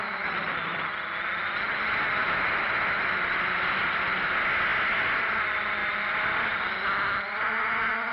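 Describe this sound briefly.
Small drone's electric motors and propellers whining steadily, the pitch sliding up and down now and then as the motors change speed.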